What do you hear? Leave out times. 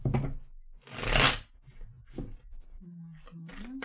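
Tarot cards being shuffled by hand.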